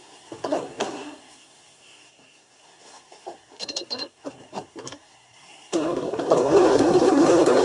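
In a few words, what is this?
sewing machine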